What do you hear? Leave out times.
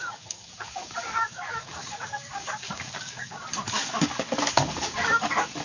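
A flock of chickens clucking.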